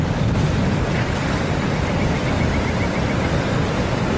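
Ocean surf breaking and washing up a sandy beach, a steady rush of water, with wind blowing across the microphone.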